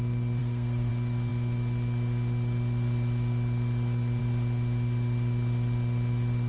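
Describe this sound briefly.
Steady low electrical hum, unchanging, with a few fainter higher tones above it and no other sound.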